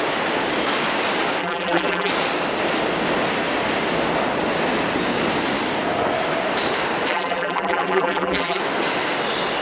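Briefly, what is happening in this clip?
New York City Subway trains running through an underground station: a loud, steady rumble of steel wheels on rail.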